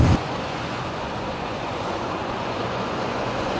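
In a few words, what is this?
truck engine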